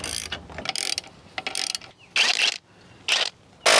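Hand ratchet wrench clicking in a run of short strokes as bolts holding the trim bracket of a 2004 Tohatsu outboard are worked loose. Near the end comes a much louder, longer burst of metal noise.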